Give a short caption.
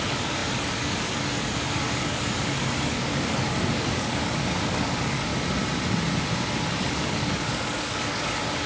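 Aschersleben SZ 2000x1500x9000 guideway grinding machine running: a steady mechanical hum with an even hiss.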